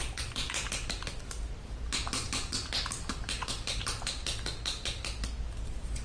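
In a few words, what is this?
paint jar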